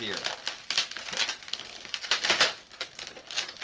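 Latex modelling balloons squeaking and rubbing against each other and the hands as they are twisted and joined, in a quick, irregular run of squeaks, loudest a little past halfway.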